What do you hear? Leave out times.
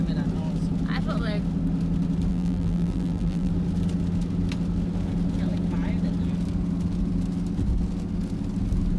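Steady low drone of engine and road noise inside a moving Jeep's cabin. Brief bits of voice sound come and go over it.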